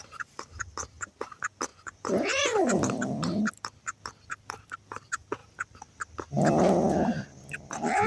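A young cat meowing: one long call that rises and falls about two and a half seconds in, then a rough, raspy cry followed by a shorter call near the end. Faint clicks throughout.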